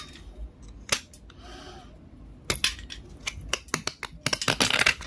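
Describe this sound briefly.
Kitchen knife blade scraping the softened outer layer off a water-soaked grey block: a run of irregular gritty scrapes and crunchy clicks, some strokes sharper and louder than others.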